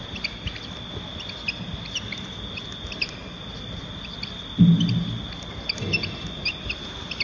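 Marker pen squeaking in short, irregular strokes as it writes on a whiteboard, with a dull thump about four and a half seconds in. A steady high whine sits underneath.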